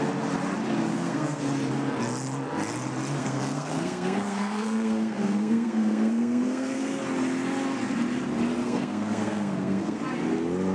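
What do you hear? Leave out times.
Pack of standard-class autocross saloon cars over 1600 cc racing on a dirt track, several engines heard at once, revving up and dropping back as they accelerate and shift gears.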